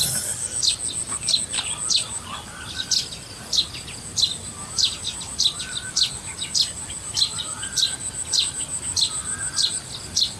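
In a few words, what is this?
bird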